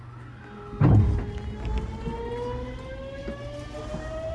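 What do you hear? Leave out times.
Hanshin 9000 series electric train pulling away, heard from inside the car: its inverter and traction motors whine in several tones that rise together in pitch as it accelerates, over a low running rumble.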